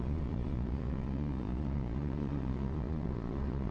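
Cabin noise of a 1995 Audi A6 wagon with a 2.8-litre V6 driving at a steady speed: an even engine and road rumble, with a faint steady hum that fades out about three seconds in.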